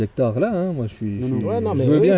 Debrief Martelage - Réserve Naturelle du Grand Ventron, Cornimont, France